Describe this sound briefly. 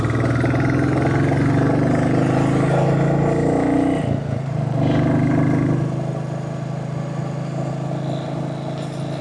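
Royal Enfield Classic 350's single-cylinder engine running under way, heard from a helmet-mounted camera.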